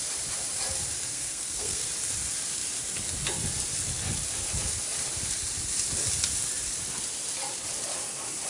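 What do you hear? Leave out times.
Turkey burger patties sizzling steadily on a hot grill grate as they are flipped, with a few faint clicks of a metal spatula against the grate.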